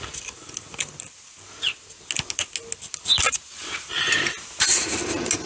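Light metal clicks and scrapes of pliers and a feeler gauge working a valve-clearance adjuster and its lock nut on a small engine's rocker, while the tappet gap is set. The clicks come sparsely, in small clusters.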